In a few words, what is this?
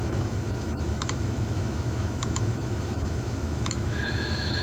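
computer mouse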